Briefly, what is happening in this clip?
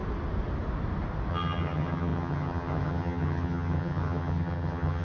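Downtown street traffic: a steady low rumble of passing cars and buses.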